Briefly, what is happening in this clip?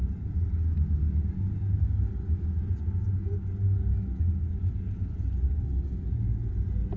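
Uneven low rumble on the microphone of a handheld camera being carried while walking, with faint voices in the background.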